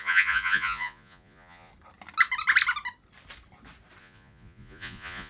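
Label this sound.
squeaky toy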